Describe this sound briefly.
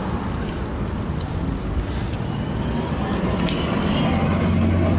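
Street traffic noise.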